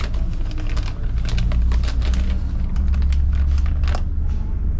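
Irregular light clicks and crinkling, several a second, over a steady low rumble; the clicks stop about four seconds in.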